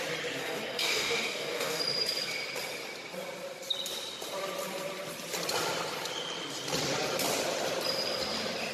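Badminton rallies in a large sports hall: rackets hitting shuttlecocks with sharp cracks several times, and short high squeaks of shoes on the court floor, over a murmur of voices, all with the hall's echo.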